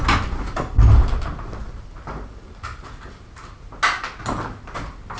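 A door thudding shut about half a second in, then a sharper knock about three and a half seconds in, with quiet room noise between, as someone leaves the room.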